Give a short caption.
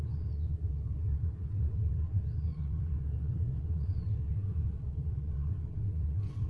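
Steady low rumble, with about five faint, short, high-pitched peeps from herring gull chicks spread through it.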